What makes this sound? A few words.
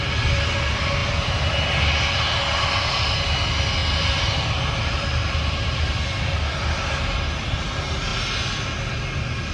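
jet engine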